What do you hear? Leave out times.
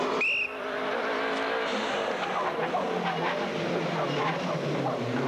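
Rally car engines at full throttle on a tarmac stage, revving hard up through the gears and backing off for corners as the cars pass one after another.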